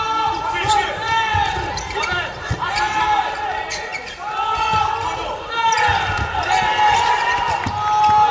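Crowd in an indoor volleyball arena chanting and cheering through a rally, with many voices overlapping. Sharp smacks of the ball being served and hit stand out now and then.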